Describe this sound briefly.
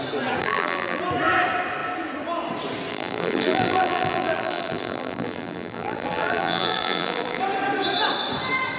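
A basketball being dribbled and bounced on an indoor court during play, with players and onlookers talking and calling out in a large echoing hall.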